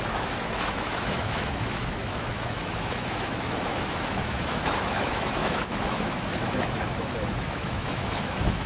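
Steady wash of choppy sea waves, with wind buffeting the microphone.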